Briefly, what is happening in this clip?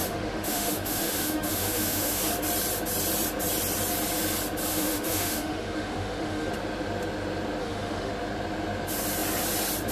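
Airbrush spraying 2K paint in long hissing passes, the air stopping briefly several times as the trigger is let off, over a steady motor hum.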